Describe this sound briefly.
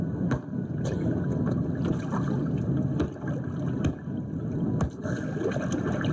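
Jacuzzi jets churning and bubbling the water, a steady rushing gurgle.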